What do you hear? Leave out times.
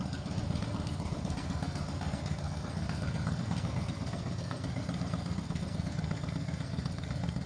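Harley-Davidson V-twin motorcycle engine running steadily with a low rumble.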